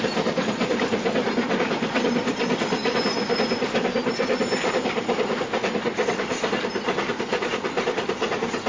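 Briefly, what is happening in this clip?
China Railways Type C2 narrow-gauge steam locomotive hauling a train, working steadily: a continuous rapid beat of exhaust and running noise at an even level.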